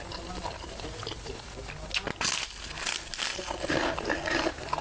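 A crisp white lattice cracker being bitten and chewed: a run of sharp crunches starting about two seconds in, the loudest first, then lighter crunching.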